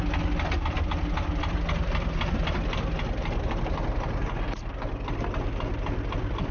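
Universal U445 DT tractor's four-cylinder diesel engine running steadily with an even diesel clatter, heard from inside the cab.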